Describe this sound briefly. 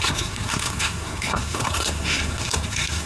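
Fabric scissors snipping through thick satin ribbon in short, quiet, irregular cuts.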